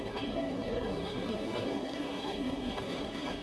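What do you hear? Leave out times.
Diesel freight locomotive's air horn blowing for a grade crossing: two long multi-tone blasts.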